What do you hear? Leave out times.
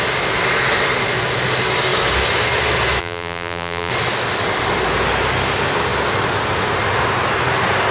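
Steady city street noise.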